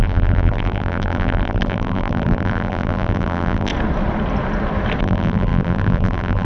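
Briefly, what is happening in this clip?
Steady wind buffeting the microphone over a continuous low rumble, with a few faint clicks now and then.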